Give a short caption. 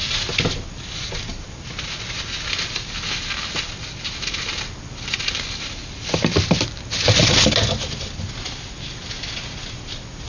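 A rodent scrabbling and rustling as it gathers nest material: a string of light scratches and patters.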